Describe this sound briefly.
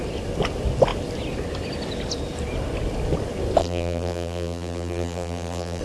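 Outdoor ambience at a waterhole: a steady low rumble and a faint constant hum, with scattered sharp clicks and a few faint, short high-pitched bird calls.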